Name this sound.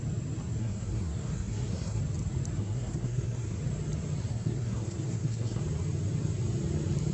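ambient noise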